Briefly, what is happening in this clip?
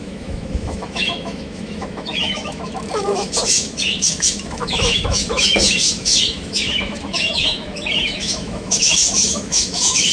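Young roosters clucking and calling, with a steady stream of short, high chirps.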